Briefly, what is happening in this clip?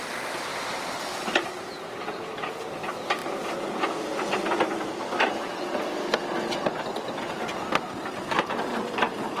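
Small electric mine locomotive running slowly on narrow-gauge track.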